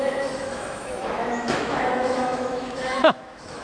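Electric RC touring cars racing, their motors whining as several steady, overlapping tones. About three seconds in there is one short, loud sound that drops sharply in pitch.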